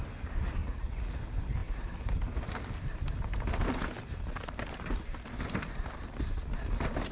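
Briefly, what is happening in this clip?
Mountain bike descending a dirt trail, ridden with the camera on the bike or rider: wind buffets the microphone as a steady low rumble while the tyres roll over dirt.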